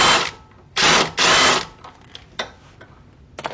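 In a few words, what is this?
cordless ratchet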